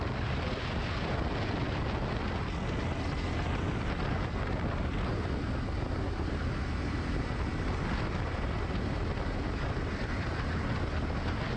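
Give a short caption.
Wind buffeting the microphone: a loud, steady rumble.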